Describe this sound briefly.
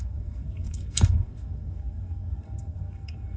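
A few sharp metallic clicks and knocks of hand tools on a workbench: a soldering iron and slip-joint pliers holding a wire.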